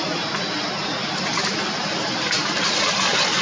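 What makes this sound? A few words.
rustling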